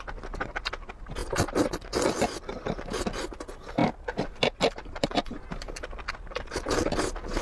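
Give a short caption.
Eating sounds: chewing and wet smacking, with slurping of chili-sauced enoki mushrooms and a fork scraping and tapping on a baking tray.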